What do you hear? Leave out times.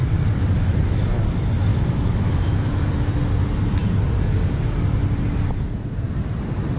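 Steady road traffic noise from a busy multi-lane city avenue.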